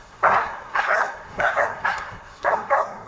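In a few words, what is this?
dog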